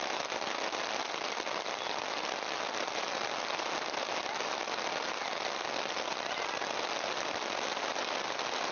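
Heavy rain falling in a steady, loud hiss.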